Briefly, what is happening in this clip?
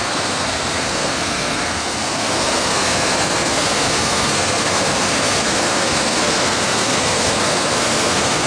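A 46-metre waterfall in spate pouring over rock: a steady, loud rush of water.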